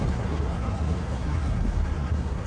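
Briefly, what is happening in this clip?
Tropical-storm rain on a moving car, a steady hiss of rain, with a low rumble of engine and road that swells and fades.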